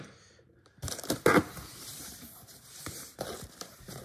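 Hands opening a cardboard shipping box: tearing and crinkling of tape and plastic packing, with a loud rip about one and a half seconds in and a few sharp knocks of cardboard later.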